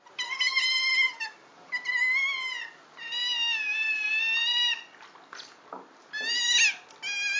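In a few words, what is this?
boar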